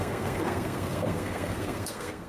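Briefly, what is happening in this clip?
Thick onion-tomato gravy with dried anchovies simmering and bubbling in a nonstick pan, with a metal spatula stirring it and a few light clicks against the pan.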